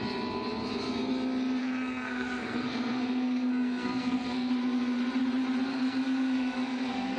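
Touring race car engines running at high revs, one steady engine note dominant and held throughout as the cars take a chicane.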